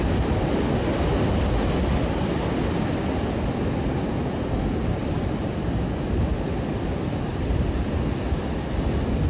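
Atlantic surf breaking over a volcanic rock shore: a steady, rushing noise of waves and foam, swelling louder near the end.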